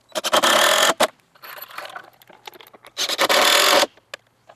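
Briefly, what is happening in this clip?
Cordless DeWalt drill with a 10 mm socket driving lag bolts through a plastic bracket into pre-drilled wood.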